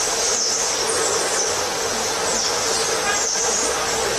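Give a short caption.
Background wildlife ambience.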